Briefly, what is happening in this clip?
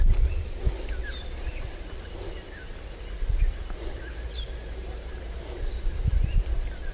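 Outdoor ambience: a low wind rumble on the microphone with faint, short bird chirps scattered through it and a thin steady high hiss.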